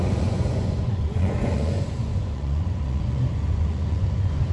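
Car engine running close by, a steady low rumble.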